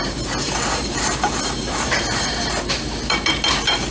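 Wire whisk stirring a dry mix of flour, yeast and salt in a bowl: a faint soft scratching, with a few light clicks a little after three seconds in as the wires knock the bowl's side.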